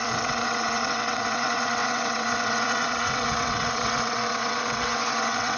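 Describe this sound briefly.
HPI Savage XL 5.9 nitro engine idling steadily at a constant speed while it is broken in at standstill.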